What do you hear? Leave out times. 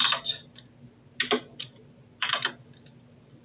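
Computer keyboard typing in short, scattered runs of keystrokes.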